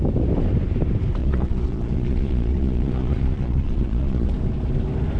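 Fishing boat engine running steadily, with wind buffeting the microphone.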